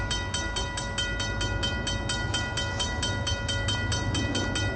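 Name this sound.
crossing bell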